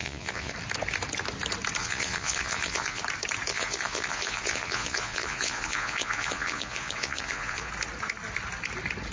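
Audience of spectators applauding at the end of a performance, many separate hand claps overlapping unevenly.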